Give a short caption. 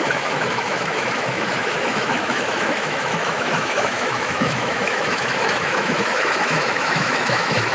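Shallow stream rushing and splashing over rocks, a steady, even rush of water.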